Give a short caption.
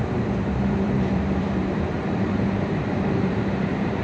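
An E7 series Shinkansen train standing at a station platform: a steady low hum from the stopped train under station ambience.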